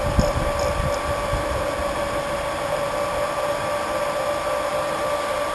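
Small electric pump running steadily, pumping wort through a plate chiller: a constant whirr with a steady whine.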